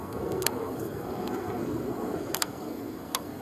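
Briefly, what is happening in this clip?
Plasti Dip rubber coating being picked and peeled off a car emblem by hand, heard as scattered small clicks and ticks.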